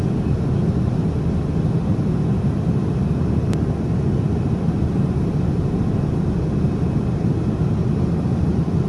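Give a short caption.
Steady cabin noise inside a Boeing 787-9 Dreamliner in flight: an even, deep rush of engine and airflow noise that does not change.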